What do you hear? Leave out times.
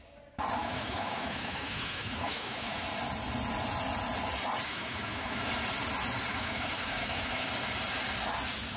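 Compressed-air blowgun hissing steadily as it blows dust out of a pickup's cabin air ducts through the air-filter housing.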